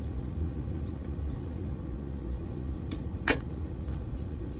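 A single sharp metallic clink about three and a half seconds in, from hand tools on the valve rocker arms during tappet clearance adjustment on an Isuzu 8PE1 engine, over a steady low background rumble.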